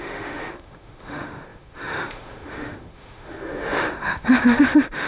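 A person breathing hard and panting close to the microphone, the breaths coming about every two-thirds of a second. The panting grows louder near the end, with a few short voiced gasps.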